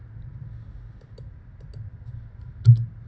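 Computer keyboard clicks: a few faint key taps, then one louder key press about two and a half seconds in, over a low steady hum.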